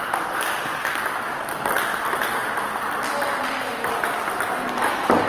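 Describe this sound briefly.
Table tennis ball clicking off bats and table in quick, irregular succession during a doubles rally, with the clicks echoing in a large hall.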